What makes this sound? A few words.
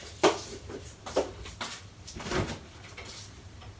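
kitchen clatter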